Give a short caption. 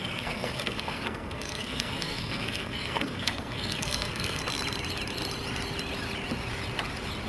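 Spinning fishing reel being cranked, light clicking of its mechanism over a steady hiss of wind and water around a small boat.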